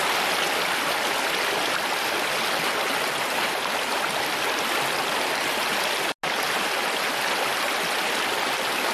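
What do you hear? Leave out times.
Shallow, fast-flowing river rushing over and between rocks.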